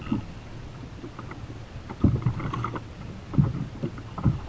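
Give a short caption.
Choppy sea slapping against the hull of a Feel Free Lure 13.5 fishing kayak.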